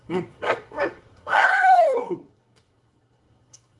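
A man laughing: three short bursts of laughter, then one longer high-pitched laugh that falls steeply in pitch.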